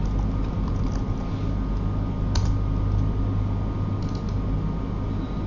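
Scattered computer keyboard keystrokes and clicks, with one sharper click about two and a half seconds in and a quick cluster a little after four seconds, over a steady low hum.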